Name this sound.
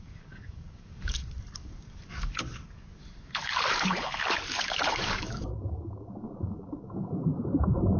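fish splash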